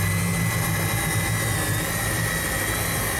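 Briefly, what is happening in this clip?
Electric hand mixer running continuously, its beaters churning a thick batter of eggs, flour, diced pancetta and cheese. The motor's steady whine slowly drops in pitch.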